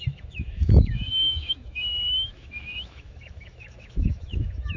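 Small birds chirping, with a few long clear whistled notes about a second in. There are low thumps too, the loudest about a second in and several more near the end.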